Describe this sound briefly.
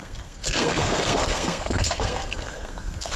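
Hooked northern snakehead thrashing at the surface right beside a kayak, throwing up water in three bursts of splashing, the first the longest.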